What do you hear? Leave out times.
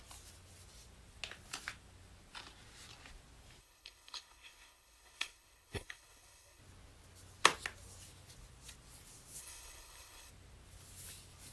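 Hands fitting an iPad Air into a silicone folding folio case: scattered light taps and clicks of the tablet and case against each other.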